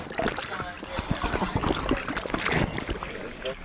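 Water splashing and sloshing, with brief snatches of a voice.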